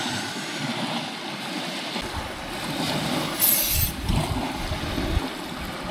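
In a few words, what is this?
wind and waves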